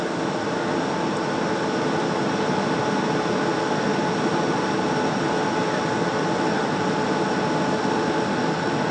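Boeing 757 jet engines and airflow heard inside the cabin during descent: a steady roar with a few faint constant tones running through it.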